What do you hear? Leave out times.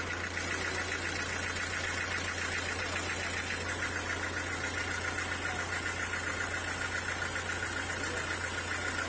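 Diesel engine idling steadily.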